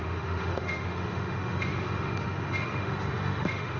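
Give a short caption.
Diesel locomotive approaching slowly, its engine running steadily and growing louder.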